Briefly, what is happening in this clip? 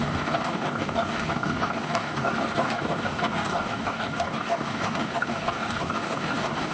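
Old belt-driven chaff cutter running steadily with a rhythmic clatter as straw is fed into it, with the engine that drives its belt running underneath.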